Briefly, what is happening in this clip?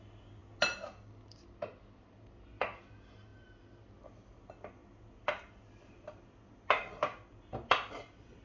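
Knife tapping and scraping on a wooden cutting board as chopped chocolate pieces are pushed off into a glass bowl: about a dozen sharp, irregular clicks and knocks.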